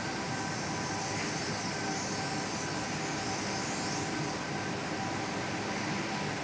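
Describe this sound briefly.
Overhead ladle crane in a steel-plant bay running: a steady, dense mechanical noise with several constant high whining tones over it.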